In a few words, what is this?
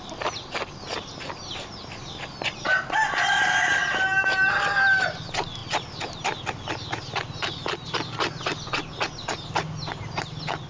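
rooster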